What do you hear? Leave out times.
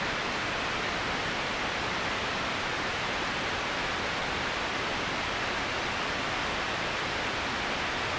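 Waterfall: water falling over rock in a steady, unchanging rush, an even hiss with no separate splashes or other sounds standing out.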